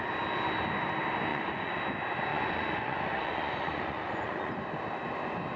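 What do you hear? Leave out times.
Jet airliner engines running with a steady rush and a constant high whine.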